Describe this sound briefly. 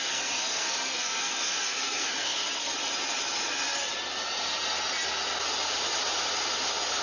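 Jobsite table saw running and cutting wood, trimming the pine edge strips off an end-grain wenge cutting board.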